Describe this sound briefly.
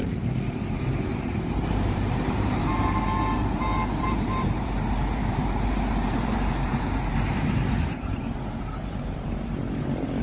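Heavy tanker trucks' diesel engines running and tyres on the road as they drive past.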